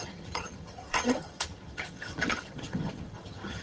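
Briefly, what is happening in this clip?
A metal spoon knocking and scraping against a small clay pot.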